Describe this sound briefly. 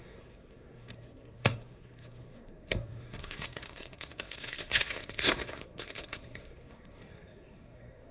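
Trading cards and plastic being handled: a couple of sharp clicks.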